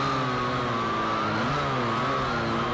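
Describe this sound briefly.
Global Drone X183 quadcopter's motors and propellers whining steadily, heard close up through the drone's own camera microphone. The pitch wavers up and down as the flight controller adjusts motor speed in flight.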